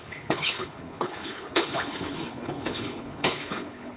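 Metal spoon stirring a liquid dressing in a stainless steel mixing bowl, scraping and clinking against the bowl in repeated strokes.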